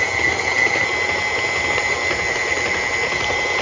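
KitchenAid Classic stand mixer running steadily with a constant high whine, its flat beater mixing softened cream cheese in the steel bowl.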